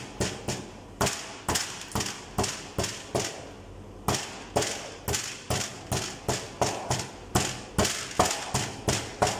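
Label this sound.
hammer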